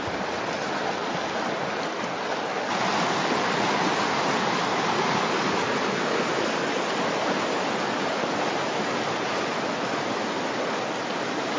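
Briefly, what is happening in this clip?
Creek rapids rushing steadily.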